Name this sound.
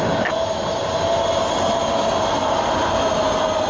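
tram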